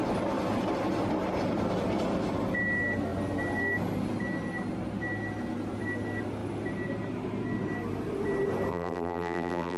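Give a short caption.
Hydraulic piling rig's diesel engine and hydraulics working under load as the auger drills and is raised full of soil, the pitch rising and falling.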